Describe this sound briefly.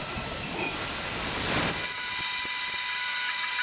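Jointer of a combination saw-planer machine running with a steady high whine. Four stretches of rougher cutting noise come as hardwood boards are fed over the cutter head to square their edges.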